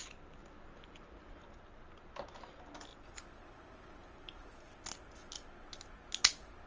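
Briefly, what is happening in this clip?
King crab leg shells being cracked and broken apart while eating: a scattered run of sharp cracks and clicks.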